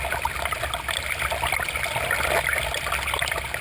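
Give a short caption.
Creek water running over rocks, a steady rushing hiss.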